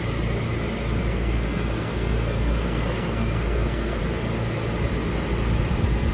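Champion 8750-watt open-frame inverter generator running steadily under load, a low even hum under a broad hiss.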